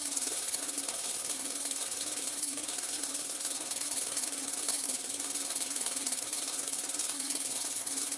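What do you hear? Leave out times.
Embroidery machine stitching at speed: a loud, steady, rapid needle chatter over a constant motor hum.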